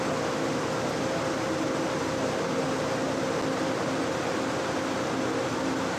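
Steady mechanical rushing noise with a low hum from the shake-table test machinery, with no distinct cracks or crashes.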